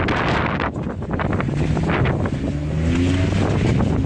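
Wind buffeting the camera microphone, with a low, steady engine hum underneath from a vehicle idling.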